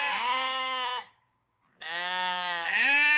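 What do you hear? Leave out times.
Sheep bleating: a run of wavering calls in three bursts with short pauses between them.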